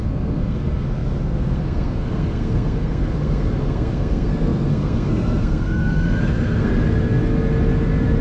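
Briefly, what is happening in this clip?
Airbus A330's twin jet engines spooling up to takeoff thrust, heard inside the cabin.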